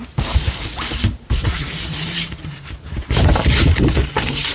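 Paper record sleeves rustling and sliding as a vinyl LP and its plain white inner sleeves are handled, growing louder with soft knocks about three seconds in.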